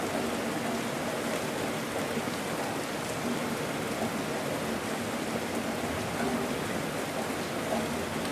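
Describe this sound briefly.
Steady rainfall: an even, unbroken hiss of rain with no rumble of thunder.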